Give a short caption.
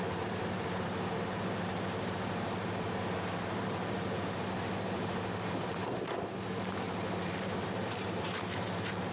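An engine running steadily at a constant pitch.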